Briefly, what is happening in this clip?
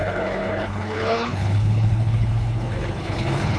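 Street race car engines: steady engine noise.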